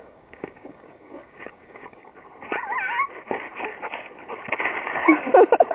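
Dog whining in short, wavering cries during rough play-wrestling. The cries come mostly in the second half and grow louder near the end, with a few sharp knocks.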